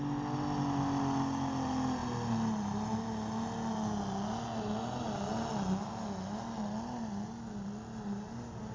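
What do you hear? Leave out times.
Modified Allis-Chalmers pulling tractor's engine of just over 300 cubic inches running steadily at the starting line.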